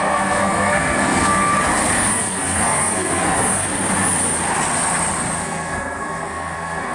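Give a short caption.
CrossCountry Voyager diesel multiple unit passing through a station without stopping.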